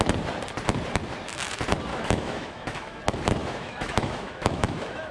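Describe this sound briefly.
Strings of firecrackers going off continuously: dense, rapid cracks and pops with no let-up.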